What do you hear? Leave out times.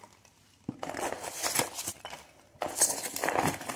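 Polystyrene packing peanuts rustling and squeaking as hands dig through a box of them, in several bursts with short pauses.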